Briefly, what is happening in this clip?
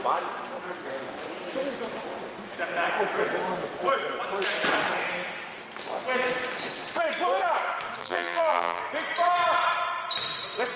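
A basketball being dribbled on a gym court amid players' shouts, with short high-pitched sneaker squeaks, all echoing in a large gym.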